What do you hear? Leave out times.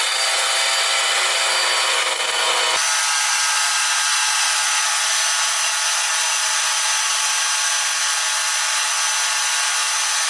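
Kärcher K2 Compact pressure washer running, its electric motor and pump giving a steady whine with the hiss of the spray jet, drawing its water by suction from a bucket rather than a tap.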